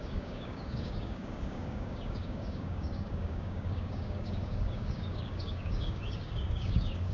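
Wind buffeting the microphone with a steady low rumble, while small birds chirp over it in short high calls, busiest in the second half.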